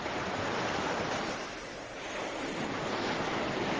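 Ocean surf washing onto a sandy beach, easing off about halfway through and then building again.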